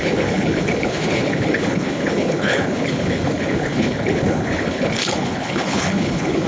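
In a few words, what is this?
wind and stream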